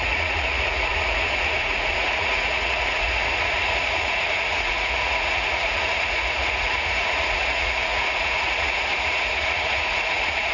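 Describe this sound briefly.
Mercedes-AMG car lapping a track at speed, heard as a steady loud rush of engine, tyre and wind noise with a heavy low rumble.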